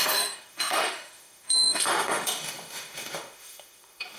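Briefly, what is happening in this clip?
Steel tools and a steel plate clinking, clattering and scraping on a steel-topped workbench as they are handled, in irregular bursts.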